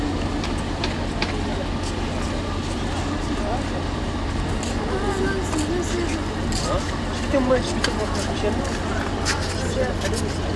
Marocco, Essaouira, port, fishermen, boat